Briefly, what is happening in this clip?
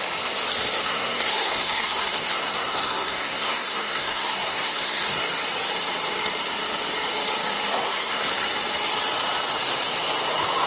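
HO-scale model train running steadily along the track: a constant whirring and rattling of the locomotive's motor, gears and wheels on the rails, heard close up.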